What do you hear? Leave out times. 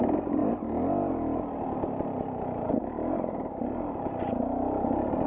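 KTM 300 XC-W dirt bike's two-stroke single-cylinder engine revving up and down under load while climbing a steep, rocky trail. It is interrupted by a few sharp knocks.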